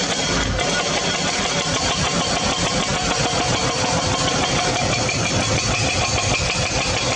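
An engine running steadily, with a fast low pulsing and no sudden changes.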